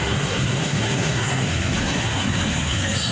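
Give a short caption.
Road traffic at an intersection: jeepney, car and motorcycle engines running as vehicles cross.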